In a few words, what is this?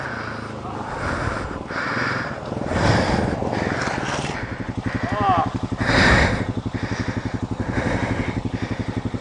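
breathing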